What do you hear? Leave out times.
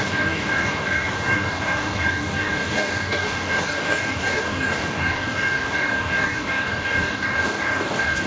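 Freight cars of a passing train rolling by.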